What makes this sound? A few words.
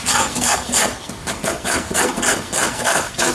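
pencil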